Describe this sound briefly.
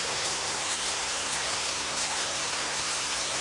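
Heavy rain falling, a steady dense hiss flecked with the taps of individual drops.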